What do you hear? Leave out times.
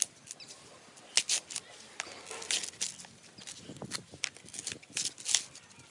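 Dry coconut husk being levered off on an upright iron spike.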